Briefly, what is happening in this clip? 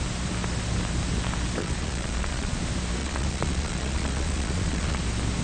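Steady, even hiss of noise with a low hum underneath.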